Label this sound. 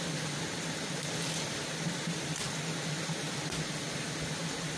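knocking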